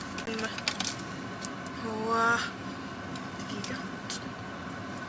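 Steady car-cabin hum with a few light clicks of a small perfume bottle being handled, and a woman's short hummed vocal sound about one and a half seconds in.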